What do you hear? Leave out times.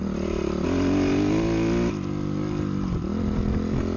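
Off-road vehicle engine at low revs under a heavy rumble.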